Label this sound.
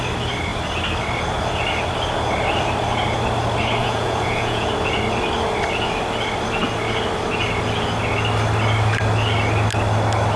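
bullfrog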